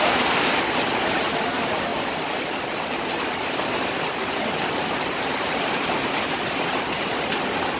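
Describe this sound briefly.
Rosogollas boiling in sugar syrup in a wide metal pan: a steady rushing, bubbling hiss of syrup at a rolling boil.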